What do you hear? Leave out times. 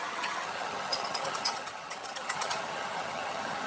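Steady whir of an induction cooker's cooling fan.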